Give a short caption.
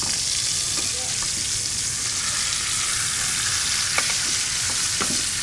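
Steaks sizzling in foaming garlic butter in a stainless steel skillet over a gas flame, while a metal spoon bastes them, clinking against the pan again and again.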